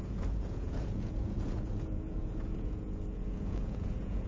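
Four-wheel-drive car driving steadily over snow-covered ice, heard from inside the cabin: a constant engine and tyre drone with a few light knocks and rattles.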